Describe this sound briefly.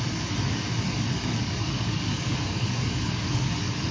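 Basement ceiling fan running: a steady whoosh of moving air over a low hum.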